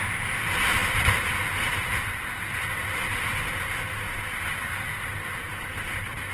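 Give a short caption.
Wind rushing and buffeting over the microphone of a camera riding along on a bicycle, mixed with the hiss of tyres rolling over rough, cracked asphalt. The noise is steady, swelling a little now and then.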